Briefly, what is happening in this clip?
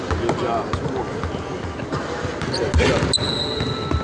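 Basketball bouncing on a hardwood court in irregular, sharp thuds, with short high sneaker squeaks in between, in a large hall.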